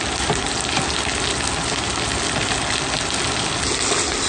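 Diced onion and jalapeño frying in hot bacon grease: a steady sizzle with fine crackles.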